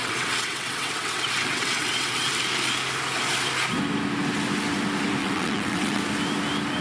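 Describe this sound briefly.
Fire engine running under pump load, a steady engine hum under a rushing hiss of water from its deck gun.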